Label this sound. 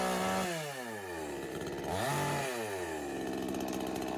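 chainsaw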